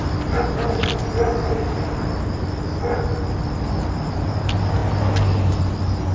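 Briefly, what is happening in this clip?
Crickets chirping in a steady, high, pulsing trill over a faint low background hum.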